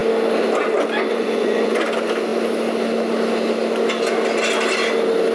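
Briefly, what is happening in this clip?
Leach 2R-II rear-load garbage truck running with a steady hum while a steel half-yard container of demolition waste is tipped into its hopper.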